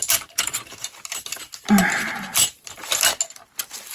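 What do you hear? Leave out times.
Craft supplies being handled and moved about on a craft mat.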